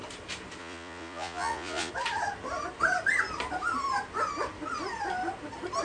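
Two-and-a-half-week-old Belgian Malinois puppies whimpering and squeaking: many short, high calls that rise and fall and overlap one another, starting about a second in.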